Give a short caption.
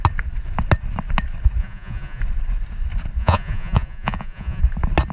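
Mountain bike riding over a rocky dirt singletrack: tyres rolling over dirt and rock under a steady low rumble, with the bike rattling and giving many sharp clicks and knocks over the bumps.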